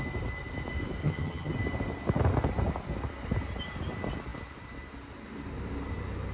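ÖBB class 4024 Talent electric multiple unit rolling slowly into an occupied platform track: a steady low rumble with a thin steady whine that fades out, and a few knocks about two seconds in.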